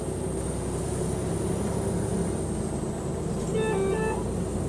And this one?
Sound effects > Vehicles
AmbienceTransportation Bus stop alert Mexico city no voices NMRV FCS2
mexico bus alert arriving sign
stop, alert, Bus